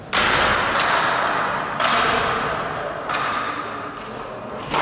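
Four heavy bangs from construction work, about a second and a half apart. Each echoes for more than a second through the large, unfinished church interior.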